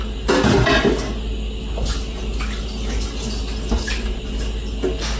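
Pot of water bubbling at the boil on a gas burner, blanching raw pork pieces. It is louder for a moment about half a second in.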